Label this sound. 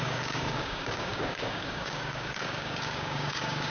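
mechanical hum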